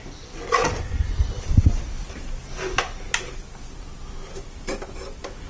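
Handling noise from a vintage tabletop radio cabinet being turned over: a few light clicks and taps, with one low thump about two seconds in.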